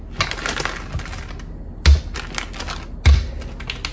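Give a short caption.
Parchment paper crinkling and rustling as dough is pressed flat and rolled out on it with a stainless steel rolling pin.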